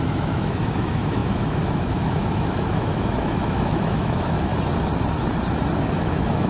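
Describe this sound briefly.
B-24J Liberator's four Pratt & Whitney R-1830 Twin Wasp radial engines idling, heard close up.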